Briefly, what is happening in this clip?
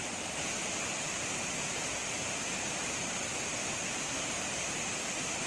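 Small waterfall cascading over rocks.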